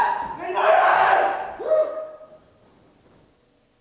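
Loud wordless vocal cries from a person, strained and shifting in pitch, ending in a falling cry about two seconds in, after which only faint room hum remains.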